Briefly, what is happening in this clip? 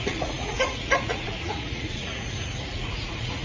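Domestic chickens clucking faintly, a few short calls over a steady high hiss.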